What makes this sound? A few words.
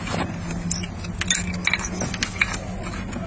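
brake caliper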